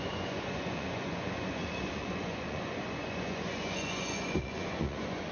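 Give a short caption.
R160A subway car running on the rails, a steady loud rumble of wheels and motors with thin high wheel squeals now and then.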